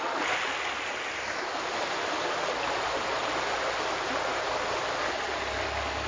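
Steady rush of running water in a rocky hill stream.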